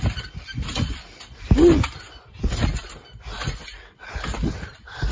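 Rhythmic trampoline bouncing, about one bounce a second, each landing a dull thump on the mat, mixed with the jumper's heavy panting breaths.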